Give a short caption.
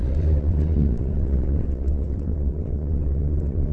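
Steady low rumble of a car's engine and tyres while driving along a paved street.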